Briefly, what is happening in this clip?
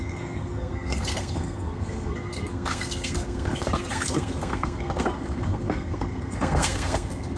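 Water dripping and splashing in a child's inflatable paddling pool as a toddler plays in it, over a steady low hum.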